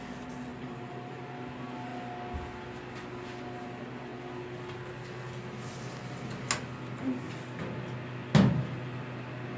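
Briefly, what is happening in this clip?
Steady electrical hum inside a ThyssenKrupp hydraulic elevator car as it travels down; the pump motor does not run on the way down.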